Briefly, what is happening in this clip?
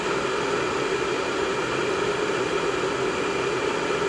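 Water heater heating water: a steady, even hiss with no click or change.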